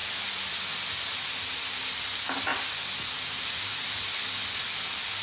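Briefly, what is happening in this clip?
Tomato-and-butter sauce sizzling steadily in a hot pan as it is stirred with a silicone spatula.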